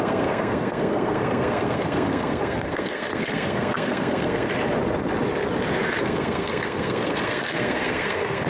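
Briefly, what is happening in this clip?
Skateboard wheels rolling on asphalt, a steady rumble mixed with wind noise on the microphone, with a few sharp ticks along the way.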